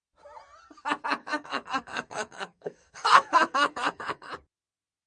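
A mature man's loud, hearty laugh: a soft breathy start, then a quick run of rhythmic 'ha' pulses, a brief breath, and a second, louder run of pulses that then stops.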